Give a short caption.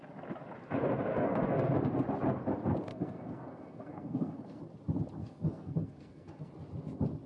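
Thunder from a nearby lightning strike.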